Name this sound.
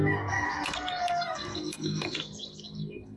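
air rifle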